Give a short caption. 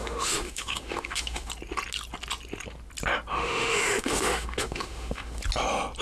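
Close-miked eating: chewing and crunchy bites as a person eats a meal of hot pot, noodles, rice and kimchi, with a few louder bursts among the steady chewing.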